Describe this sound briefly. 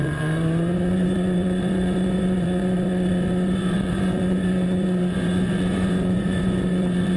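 Radio-controlled T-28 Trojan model plane's motor and propeller buzzing in low flight.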